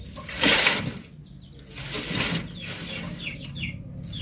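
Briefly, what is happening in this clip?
Dry branches and leaves rustling and crackling in bursts as firewood is handled and dry leaves are piled into a clay stove.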